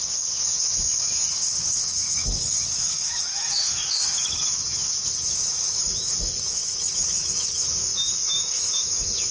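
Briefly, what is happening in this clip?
Several dull, distant booms sound low under a steady high chorus of crickets in an open field.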